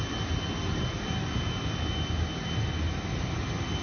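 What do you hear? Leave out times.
Cockpit noise of a KC-135 tanker's four jet engines at take-off power during the take-off roll and lift-off.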